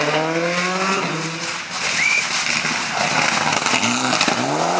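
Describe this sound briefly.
Rally cars, among them a Ford Focus RS WRC and a Mitsubishi Lancer Evolution X, passing one after another at full throttle. Their engines rev up and fall away again and again through quick gear changes, over tyre and gravel noise.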